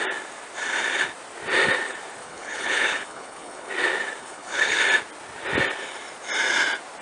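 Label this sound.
breathing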